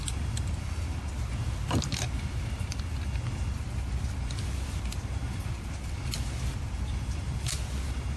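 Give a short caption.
Scattered light clicks and taps of small metal carburetor parts being handled on a workbench.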